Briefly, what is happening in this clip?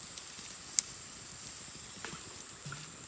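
Small wood campfire crackling with scattered sharp pops over a steady high-pitched whine.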